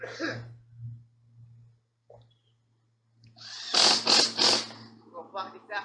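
Short, indistinct bits of a person's voice, with a noisy hissing burst in the middle, over a faint steady low hum.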